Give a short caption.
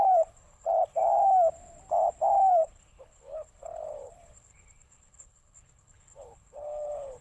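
Spotted dove cooing.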